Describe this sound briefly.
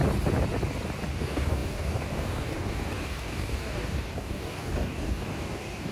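Wind buffeting the microphone over the wash of shallow surf.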